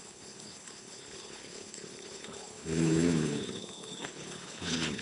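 A person's voice making a drawn-out wordless sound about three seconds in, then a shorter one near the end, with quiet stretches between.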